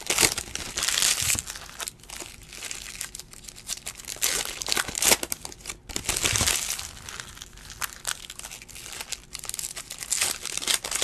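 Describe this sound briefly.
Foil wrappers of Donruss basketball card packs crinkling and tearing as they are pulled open, in irregular bursts.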